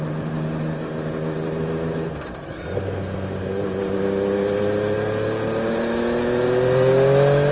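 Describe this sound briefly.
Yamaha Tracer 900's three-cylinder engine running under the rider, pulling through the gears. Its pitch rises as it accelerates and drops at each gear change, several times over, with steadier cruising stretches between.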